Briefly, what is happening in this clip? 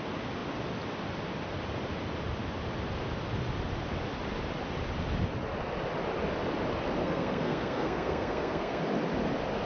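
Steady rush of river water from the riffle ahead and water moving around the pontoon boat's inflatable tubes.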